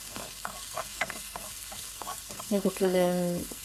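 A wooden spatula stirs diced aubergine, onion and tomato frying in oil in a granite-coated non-stick pan: a light, steady sizzle with frequent small scrapes and taps of the spatula against the pan. A woman's voice draws out a short word about three seconds in.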